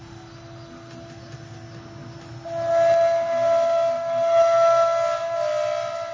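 CNC router spindle whining steadily as its bit carves a wooden cylinder turning on the machine's rotary fourth axis. About two and a half seconds in, the whine grows louder and a hissing cutting noise joins it, easing off toward the end.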